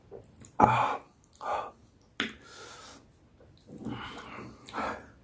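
A person eating spicy peri peri chicken, making a series of short, separate breaths, sniffs and mouth noises between bites. A louder one comes about half a second in.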